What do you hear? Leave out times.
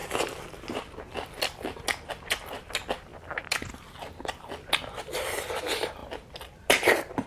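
Close-up eating sounds of snail curry with rice and lettuce: crisp lettuce bitten and chewed, with many short crunches, smacks and clicks of chewing.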